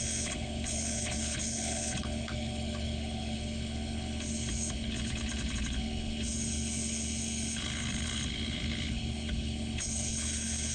Old crashed hard drive
ambient, computer, disk, drive, fail, H1N, hard, hard-drive, hdd, machine, motor, rattle, scraping, Zoom